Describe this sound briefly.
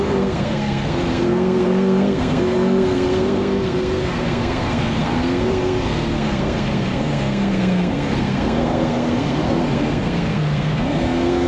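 Engine of a 1000-plus-horsepower all-wheel-drive trophy truck heard from inside the cab, revving up and down.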